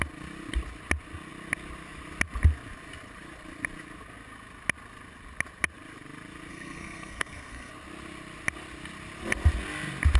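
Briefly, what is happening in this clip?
Dirt bike engine running along a rough trail, its note rising and falling with the throttle. Frequent sharp thumps are heard as bumps jolt the mounted camera.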